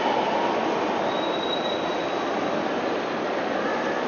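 Steady din of an indoor swimming pool during a race: swimmers' splashing blended with the voices of spectators into one continuous wash of noise. A thin high tone sits above it from about a second in.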